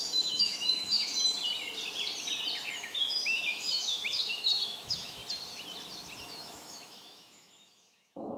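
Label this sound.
bird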